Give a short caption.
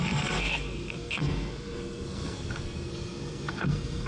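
Cordless impact wrench run in short bursts, torquing the nut that holds the new piston on a hydraulic cylinder rod.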